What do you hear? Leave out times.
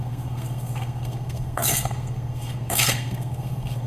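A metal spoon clinking and scraping against a stainless steel mixing bowl while cabbage salad is stirred with mayonnaise.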